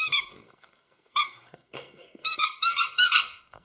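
Rubber squeaky dog toy squeezed in quick runs of short, high squeaks: a few at the start, a single one a little over a second in, and a longer run in the second half.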